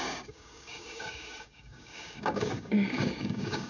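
Handling noise as plastic Breyer model horses and their toy stable are moved: a scrape at the start, a knock about two and a half seconds in, then rubbing and rustling.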